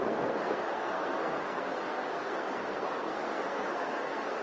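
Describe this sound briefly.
Surf breaking along a sandy beach, a steady rush of waves.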